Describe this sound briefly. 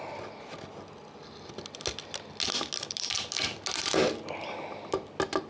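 Adjustable grips clamping and twisting a transformer off a power-supply circuit board.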